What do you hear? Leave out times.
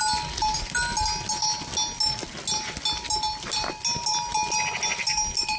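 Goats and sheep bleating now and then, over a constant run of small clicks and tinkles.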